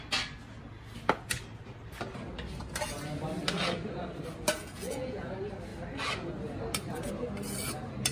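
Steel plates and a serving spoon clinking and knocking against a large metal pot and lid while biryani is scooped and served. About ten separate sharp clinks, irregularly spaced.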